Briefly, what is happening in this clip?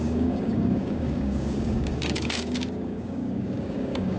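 Car cabin noise while driving: a steady low rumble of engine and road, heard from inside the car.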